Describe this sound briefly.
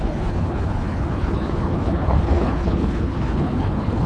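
Roadside street noise: a steady low rumble of road traffic, with faint voices in the background.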